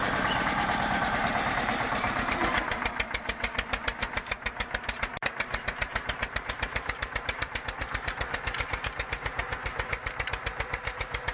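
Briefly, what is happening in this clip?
Eicher 242 tractor's diesel engine running under load while pulling a disc harrow, with an even pulsing beat.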